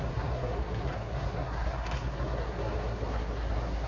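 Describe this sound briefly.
CSX freight train passing, its diesel locomotives running with a steady low drone.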